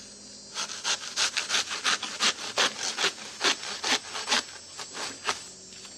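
Sawing into a banana plant's stem: quick back-and-forth strokes, about four a second, starting about a second in and stopping near the end.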